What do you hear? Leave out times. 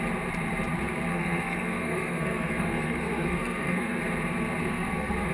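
Case IH tractor's diesel engine running steadily under load while pulling a field cultivator, heard from inside the cab.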